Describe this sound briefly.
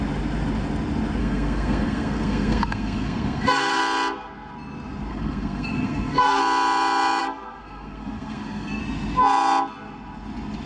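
EMD GP38 diesel locomotives of a freight train rumbling on approach. The air horn sounds the grade-crossing signal.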